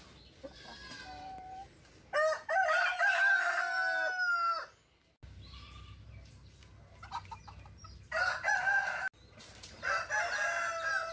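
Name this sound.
chicken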